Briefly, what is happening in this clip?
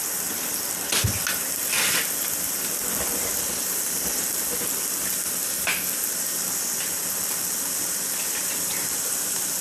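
Waffle batter sizzling on the hot plates of a waffle cone maker.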